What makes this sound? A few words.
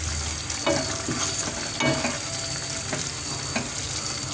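frying pan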